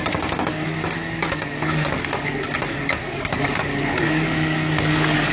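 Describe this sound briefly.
Metal spatulas rapidly clicking and tapping as they chop rolled ice cream mix on a stainless steel cold plate.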